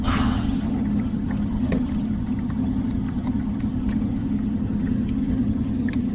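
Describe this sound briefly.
Newborn bullmastiff puppies suckling at their mother, with scattered soft clicks and smacks over a steady low hum.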